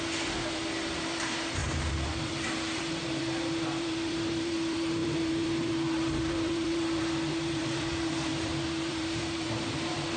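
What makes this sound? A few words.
equipment hum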